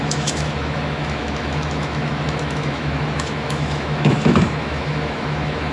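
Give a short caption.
Light clicks and taps from handling a hot glue gun over a cutting mat.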